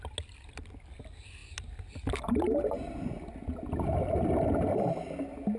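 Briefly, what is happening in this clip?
Scuba diver's exhaled air bubbling and rushing, recorded underwater.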